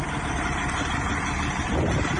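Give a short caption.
Detroit Diesel Series 60 inline-six in a 1999 Western Star 4900 E truck tractor idling with a steady low drone.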